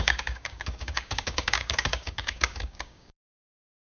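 Computer keyboard typing, a rapid run of key clicks that stops a little over three seconds in.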